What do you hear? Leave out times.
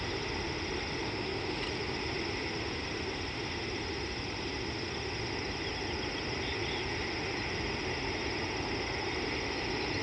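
Steady outdoor background noise: a continuous hum and hiss that doesn't change, with a few faint short chirps.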